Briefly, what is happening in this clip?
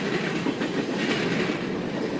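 Freight train cars rolling past close by: a continuous rumble of steel wheels on rail, with a steady run of clicks as the wheels cross rail joints.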